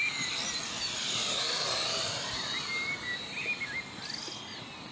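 Syma X5C quadcopter's small motors and propellers buzzing as it flies past, swelling to loudest about two seconds in and then fading away. Birds chirp at the start and again after the pass.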